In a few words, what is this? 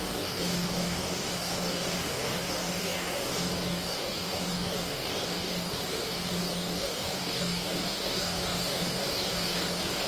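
boat engine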